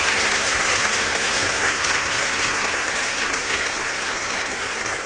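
Group of people clapping, the applause slowly dying down near the end.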